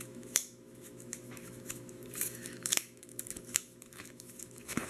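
Plastic pocket pages of a trading-card binder being handled, crinkling and crackling with a few sharp clicks. A steady low hum runs underneath.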